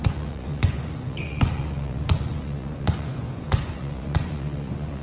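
A volleyball bounced repeatedly on a hard gym floor: seven even bounces, a little over one a second, then it stops about 4.1 seconds in. A steady low hum runs underneath.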